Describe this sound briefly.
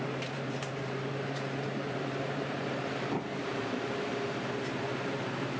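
Steady hum of a refrigerated cabinet's cooling fan and motor.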